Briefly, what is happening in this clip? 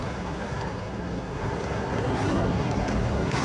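Hurricane wind gusting with driving rain, heard through a window.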